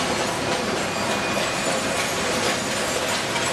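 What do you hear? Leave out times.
Steady loud din of a single-stream recycling sorting line: conveyor belts and sorting machinery running, with a continuous rattle and clatter of recyclables.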